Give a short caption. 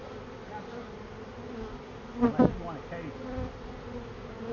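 Honeybees of a freshly hived swarm buzzing at the hive entrance, a steady hum.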